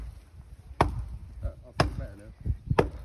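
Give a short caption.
Ground and polished flint axe head on an ash haft chopping into a standing tree trunk.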